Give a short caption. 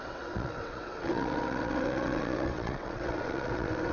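Cruiser motorcycle engine running under way on a ride, its note rising and falling a few times with the throttle, with low wind rumble on the microphone.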